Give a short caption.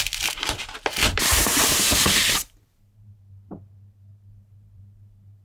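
Paper protective sheet rustling and sliding as it is lifted and pulled off a tablet's glass screen, in long rubbing strokes broken by short crinkles and handling noises.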